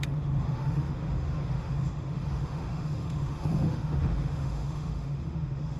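Car engine and road noise heard from inside the cabin while driving slowly, a steady low hum, with one brief sharp click just after the start.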